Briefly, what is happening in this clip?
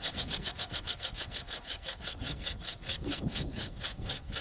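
Homemade steam motorcycle engine warming up on its stand.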